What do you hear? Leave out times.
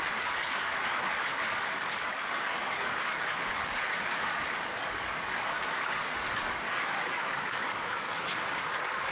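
Heavy rain pouring down in a storm: a dense, steady hiss of a downpour.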